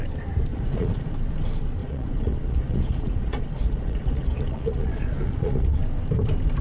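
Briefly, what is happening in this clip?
Water from a boat's deck washdown hose pouring and splashing onto the deck, with a few light knocks.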